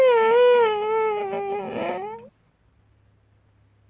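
A high, wavering whimper lasting about two and a half seconds, ending on a short rising note, then it stops.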